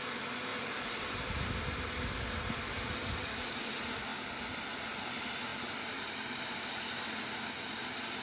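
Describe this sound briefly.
Bosch electric paint sprayer running steadily, its air turbine blowing with a hiss of spray.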